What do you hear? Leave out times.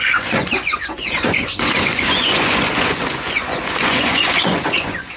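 Pine shavings rustling as they are pulled from a plastic bag and scattered into a wire cage, with chickens clucking.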